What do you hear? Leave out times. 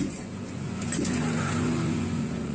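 Steel front axle of a scooter being worked out of the wheel hub by hand, giving a few light metallic clicks and knocks, over a steady low hum.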